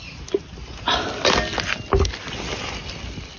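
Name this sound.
plastic wrap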